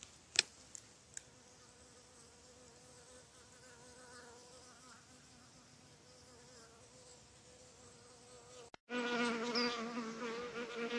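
A bee buzzing in flight, a wavering hum that is faint at first and becomes much louder and closer near the end, after a brief dropout. A sharp click about half a second in.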